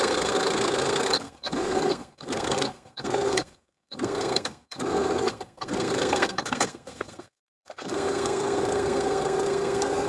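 Domestic electric sewing machine top-stitching a seam through heavyweight linen-blend fabric: it runs steadily for about two seconds, stops and starts in a series of short runs, then runs steadily again from about seven and a half seconds in.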